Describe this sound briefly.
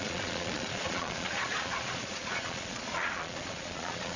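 Chicken tikka curry sizzling in a metal frying pan over a gas flame, with a metal spoon scraping and knocking against the pan now and then.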